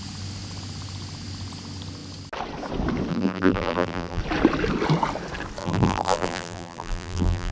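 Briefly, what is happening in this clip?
A boat engine humming steadily, shifting pitch a couple of times.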